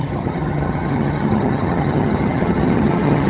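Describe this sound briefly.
Detroit Diesel Series 60 engine of a 2002 MCI D4500 coach, heard on board, idling steadily.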